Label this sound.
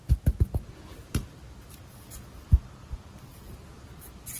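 coffee grinder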